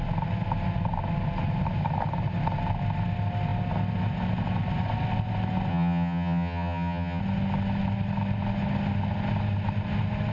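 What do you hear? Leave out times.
1994 Mazda Miata race car's 1.8-litre four-cylinder engine heard from inside the cabin, pulling hard with its pitch climbing slowly as the car accelerates.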